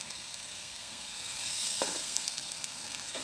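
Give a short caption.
Butter sizzling as it melts in a hot frying pan over a charcoal fire.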